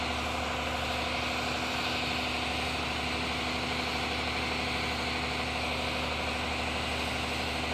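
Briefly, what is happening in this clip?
Front-loader garbage truck's engine idling steadily.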